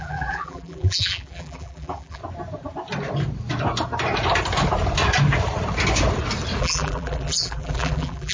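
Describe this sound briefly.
A flock of lovebirds flapping their wings as they take off from the floor.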